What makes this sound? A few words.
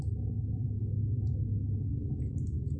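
hum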